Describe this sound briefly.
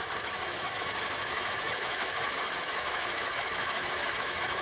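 Yamaha NMAX single-cylinder engine running with its valve cover off, making a rough, fast rattling clatter from the top end. The noise is the sign of a worn, loose camshaft bearing.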